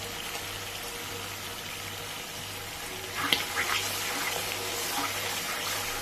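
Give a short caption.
Onions and blended pepper sizzling steadily in oil in a frying pan.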